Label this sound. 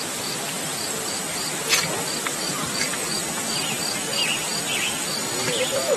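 insect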